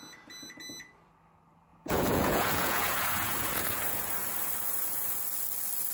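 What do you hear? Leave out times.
A few faint beeps.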